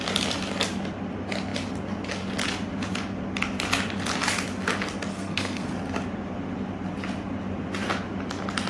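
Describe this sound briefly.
Plastic zipper bags crinkling and crackling irregularly as they are handled, clay being packed into one and taken out of another. A steady low hum runs underneath.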